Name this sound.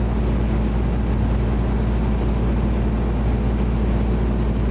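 truck engine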